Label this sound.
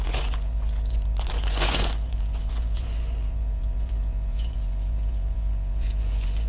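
earrings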